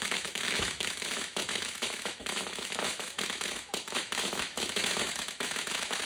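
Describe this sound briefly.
A ground firework going off, with a dense, rapid crackle of many sharp pops and fizzing that keeps going without a break.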